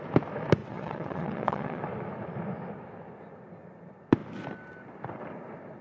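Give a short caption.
Fireworks display.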